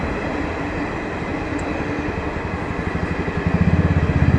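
Passenger coaches of a train hauled by a WAP-5 electric locomotive rolling past on the track with a steady rumble. About three and a half seconds in, a motorcycle engine comes in close and louder, with an even, fast pulsing beat.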